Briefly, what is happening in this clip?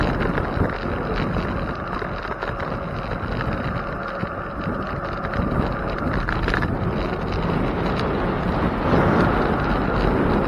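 Wind rushing over the microphone while riding a bicycle.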